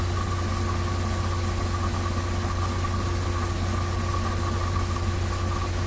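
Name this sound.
generator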